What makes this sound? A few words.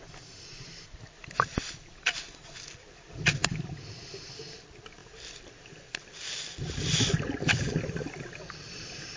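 scuba bubbles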